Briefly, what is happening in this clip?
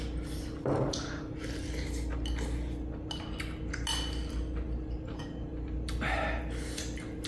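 Eating utensils clinking and scraping against a ramen pot or bowl, in many small clinks with three louder knocks.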